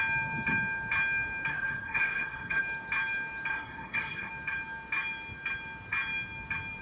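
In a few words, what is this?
crossing bell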